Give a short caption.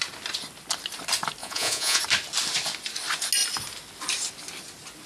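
Boston terrier pawing through the bars of a wire crate at a stainless steel food bowl: scattered light clicks, taps and rattles of metal.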